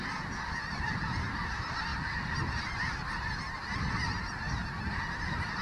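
A huge flock of snow geese calling overhead: a dense, continuous chorus of many overlapping high-pitched calls, with a low rumble underneath.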